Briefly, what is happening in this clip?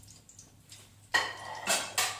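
Hot oil faintly sizzling and crackling in an aluminium pot as fried onions are scooped out with a slotted spoon.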